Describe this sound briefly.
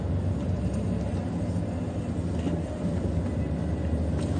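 Car cabin noise while driving: a steady low hum of engine and road, with a few faint clicks.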